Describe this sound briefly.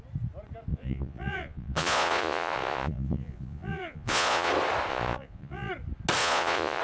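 Rifle volleys of a graveside gun salute.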